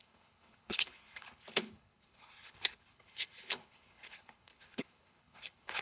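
Tarot cards being handled and shuffled: a handful of separate, irregularly spaced sharp snaps and clicks of card stock, with quiet between them.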